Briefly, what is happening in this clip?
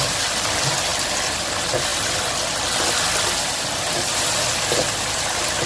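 Chicken in a tomato masala sauce sizzling steadily in a nonstick pan, with a few light clicks and scrapes of a plastic spatula stirring it.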